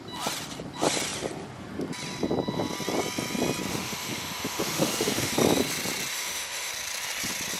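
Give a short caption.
Electric motor and gear drive of a wooden-chassis RC truck whining as it drives across loose sand. The pitch rises and falls with the throttle, and there are bursts of gritty noise from the knobby tyres churning sand.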